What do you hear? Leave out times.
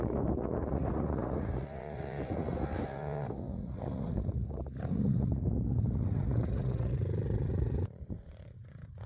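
Welsh Pit Bike 190cc four-stroke pit bike engine running hard, the revs rising and falling as it is ridden along a dirt track.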